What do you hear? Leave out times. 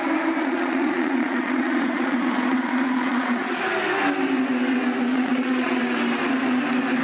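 IndyCar race cars going by at racing speed, their engines a loud, continuous whine whose pitch falls as the cars pass.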